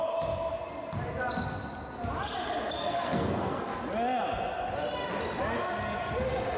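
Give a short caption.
Basketball game in an echoing gym: the ball bounces on the wooden court and shoes squeak, with players and spectators calling out.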